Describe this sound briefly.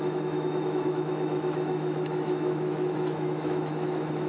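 Cabin noise of an Airbus A320-200 taxiing: a steady hum of the engines and air conditioning holding several steady tones, with a few faint light clicks.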